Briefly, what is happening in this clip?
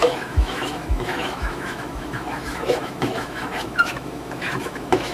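Metal fork stirring thick pancake batter in an enamel bowl, the tines clicking and scraping irregularly against the bowl.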